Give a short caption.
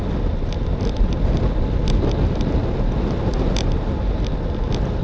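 Steady rush of wind over the microphone and tyre noise from a road bike coasting downhill at about 50 km/h, with frequent sharp clicks throughout.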